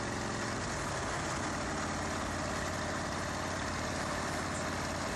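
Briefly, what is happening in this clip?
Harley-Davidson Rocker's V-twin engine running steadily at highway cruising speed, mixed with road noise.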